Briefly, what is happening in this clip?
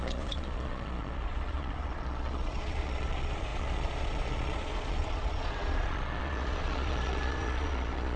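The diesel engine of a 50-ton Miller Industries Vulcan 950 rotator tow truck running steadily with a deep rumble.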